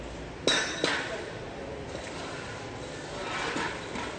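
Two sharp metal-on-metal knocks with a brief ring, about a third of a second apart, then a few fainter clinks near the end: a hand tool striking the metal fittings at the front of a truck cab during repair work.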